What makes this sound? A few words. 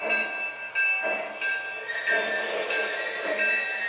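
model train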